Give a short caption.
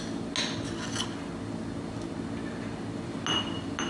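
Steel spoon clinking against glass tumblers and a small bowl while crushed Oreo crumbs are spooned in. Six sharp clinks, each ringing briefly.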